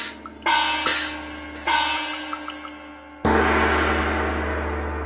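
Sampled Chinese gongs and cymbals from GarageBand's Chinese drum kit struck in turn: four hits in the first two seconds, then a loud crash about three and a half seconds in that rings on and slowly fades, over the low hum of a large gong still ringing.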